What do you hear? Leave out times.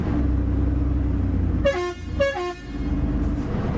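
Truck horn sounded in four short blasts in quick succession.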